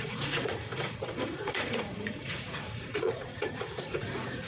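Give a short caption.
Scattered sharp clicks and knocks from hands and a small tool working at a Suzuki underbone motorcycle's seat, about five of them.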